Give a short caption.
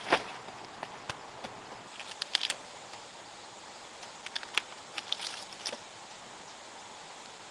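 Pieces of cut sugarcane stalk knocking and clattering against each other as they are tipped out and handled, in short, sharp, irregular clicks, over a steady high insect buzz.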